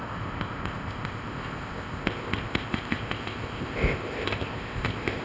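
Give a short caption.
Paintball markers firing.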